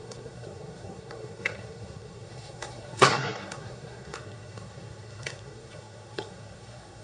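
Ice hockey stick working a paint-dipped puck: light taps of the blade on the puck and canvas every second or so, and one loud sharp crack about three seconds in as the puck is shot toward the wooden fence, with a brief ringing decay.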